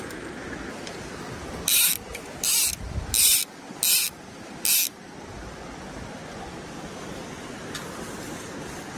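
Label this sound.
fly reel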